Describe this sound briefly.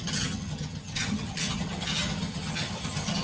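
Hot rod tractor's engine running loud through its freshly reconnected exhaust, revved up and eased off in repeated surges.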